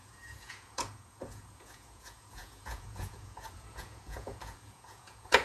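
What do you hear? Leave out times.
Small clicks and knocks from the circular saw being handled on the bench, over a faint run of evenly spaced light ticks.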